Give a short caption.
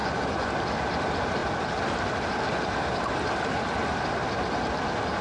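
Shallow river water running over rocks and small rapids: a steady rushing.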